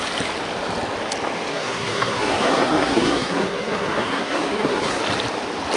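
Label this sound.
waves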